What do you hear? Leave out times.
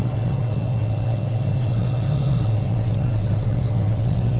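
Steady low electrical hum of fish tank equipment, one unchanging low tone with no breaks.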